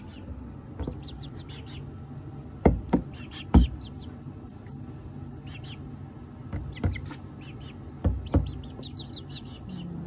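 Young chickens peeping in quick runs of short high chirps, with a few sharp loud knocks of beaks pecking at a cardboard box, the loudest a cluster about two and a half to three and a half seconds in and more later on.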